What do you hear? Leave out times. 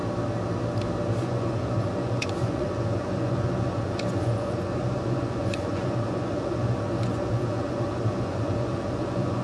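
Steady machine hum made of several even tones, like a fan or motor running, with a few faint light ticks scattered through it.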